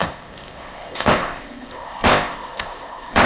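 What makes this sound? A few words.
knock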